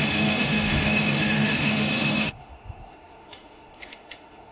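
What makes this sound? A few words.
metal lathe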